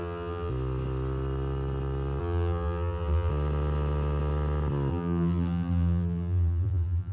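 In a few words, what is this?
motorcycle exhaust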